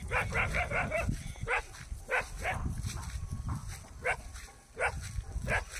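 Dogs barking repeatedly: a quick run of about five barks near the start, then single barks at uneven gaps of half a second to more than a second. A low rumble runs underneath.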